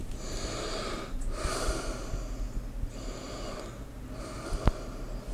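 A man breathing audibly through his nose close to the microphone: about four slow breaths, with a faint click shortly before the end.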